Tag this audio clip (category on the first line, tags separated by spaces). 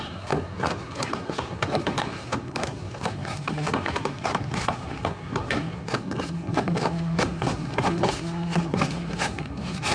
Soundscapes > Urban
bang construction field-recording hammer loud noisy roofing urban